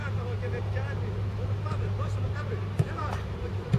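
A football being kicked twice in a passing drill: two short sharp thuds about a second apart near the end, over a man's voice talking and a steady low hum.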